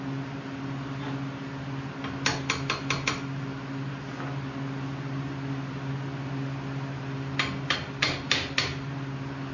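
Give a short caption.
Steel parts and a clamp clinking and tapping against a steel frame as they are set in place. The sounds come in short clusters of quick metallic clicks, several times over, above a steady low hum.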